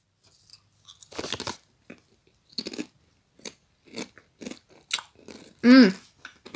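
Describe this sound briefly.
A person chewing potato crisps.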